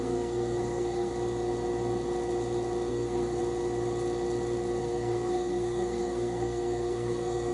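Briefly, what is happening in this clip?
Oven running with a dish baking inside: a faint, steady hum with several held tones and no change throughout.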